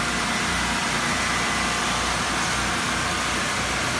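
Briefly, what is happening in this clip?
Steady mechanical din of a busy race-car garage area, with voices in the background.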